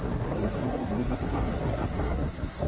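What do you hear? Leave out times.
Wind buffeting a phone's microphone.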